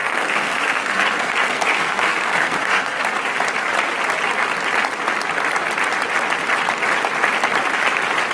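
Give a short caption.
Large theatre audience applauding steadily and densely at a curtain call.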